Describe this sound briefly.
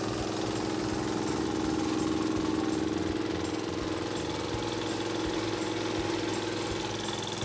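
Small diesel engine running steadily, belt-driving a flat-die pellet mill that is pressing feed meal into pellets. A steady droning tone strengthens and fades a few times as the mill works.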